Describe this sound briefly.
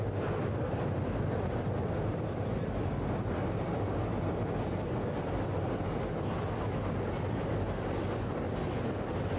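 Train crossing the steel elevated railway structure overhead: a steady, loud rumble.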